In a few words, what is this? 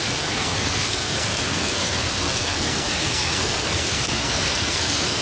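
rain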